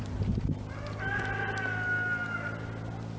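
A rooster crowing: one long, held call about half a second in that sinks slightly in pitch toward its end. Before it come a few dull thuds of hooves on soft arena dirt.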